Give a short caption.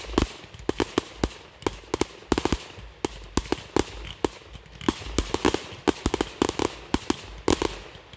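Aerial fireworks display.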